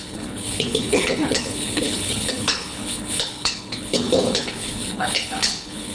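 Steel ladle knocking and scraping against a wok as noodles are stir-fried and tossed over a high gas flame, with sizzling underneath. The knocks come sharp and irregular, several a second.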